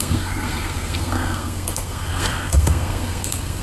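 Several faint, scattered computer mouse clicks over a low steady hum.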